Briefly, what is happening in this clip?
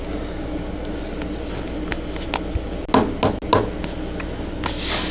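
Plastic handling as a trading card is slid into a clear plastic sleeve and rigid card holder.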